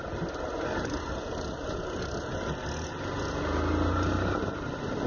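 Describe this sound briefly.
Motorcycle engine running at low speed on a sandy dirt track, heard from the rider's seat, mixed with a steady rush of wind and road noise.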